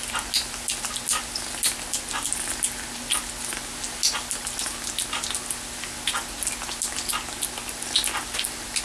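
A kitten licking and chewing wet cat food off a feeding spoon: irregular small wet clicks and smacks, a few louder ones near the start and around one and a half and three and a half seconds in.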